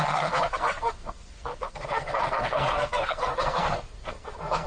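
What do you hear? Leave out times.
A flock of geese honking, many calls overlapping densely.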